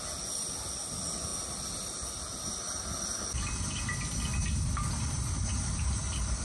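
Insects, crickets among them, chirping steadily in the background. About halfway through a low rumble comes up, and there are a few faint clicks of a spoon against the cooking pan.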